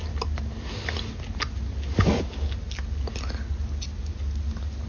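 A person chewing dried fruit close to a phone microphone: faint, irregular small clicks and crunches of eating, with one louder bite or bump about two seconds in, over a steady low hum.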